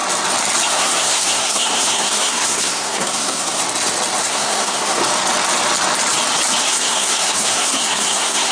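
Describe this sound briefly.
Battery-powered motorised boosters of a Hot Wheels Mega Loop Mayhem track set running steadily with a loud whirr, with die-cast cars rattling along the plastic track.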